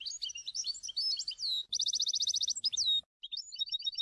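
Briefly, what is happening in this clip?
European goldfinch singing.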